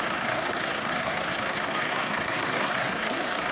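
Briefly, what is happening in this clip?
Vintage tractor engine running steadily while pulling a plough through stubble.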